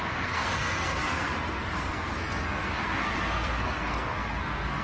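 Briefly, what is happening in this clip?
Steady road traffic noise with indistinct voices mixed in.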